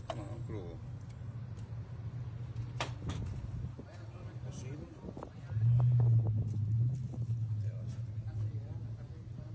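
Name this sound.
vehicle engine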